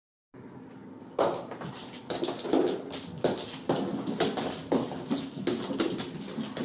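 Repeated knocks and thumps on a wooden staircase, roughly two a second, from Ragdoll kittens scampering on the bare wooden steps. It starts after a moment of silence and a faint hum.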